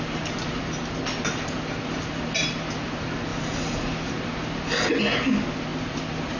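Metal forks clinking against plates a few times during a meal, one clink ringing briefly. About five seconds in there is a short vocal sound, the loudest moment.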